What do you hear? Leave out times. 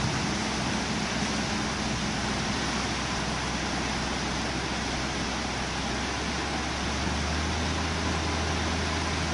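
Water rushing into a canal lock through the upstream gate sluices as the chamber fills, a steady even rush.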